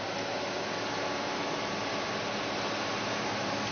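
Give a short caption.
Liebherr R962 Litronic hydraulic crawler excavator working: its diesel engine runs steadily under a wavering hydraulic whine that rises and falls with the load, over a continuous mechanical rattle.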